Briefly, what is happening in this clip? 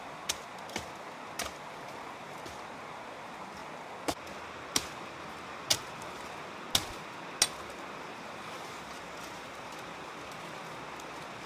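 Sharp snaps and cracks as branches are pulled and broken off a small tree, over a steady outdoor hiss.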